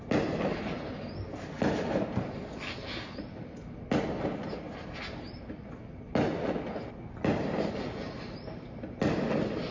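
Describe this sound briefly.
Neighbourhood fireworks going off.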